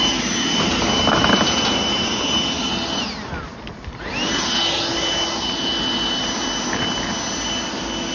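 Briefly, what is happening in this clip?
Cordless electric leaf blower running: a steady high motor whine over rushing air as it blows grass clippings off pavement.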